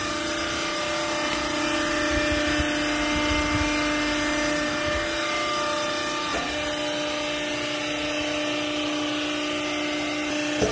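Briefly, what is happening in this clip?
Vertical hydraulic baler's electric motor and hydraulic pump running with a steady hum, with a couple of sharp knocks late on.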